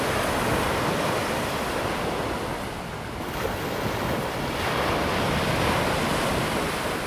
淡水, Tamsui District, New Taipei City - the waves
On the beach, Sound of the waves
Zoom H2n MS+XY
New Taipei City, Taiwan